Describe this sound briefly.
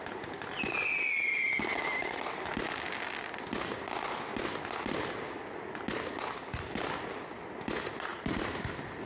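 Fireworks display going off.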